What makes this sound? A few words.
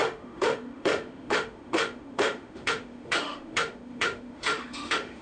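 metronome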